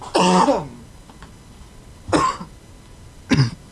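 A man coughing and clearing his throat in three spells. The first, about a third of a second in, is the longest; two short ones follow, the last near the end.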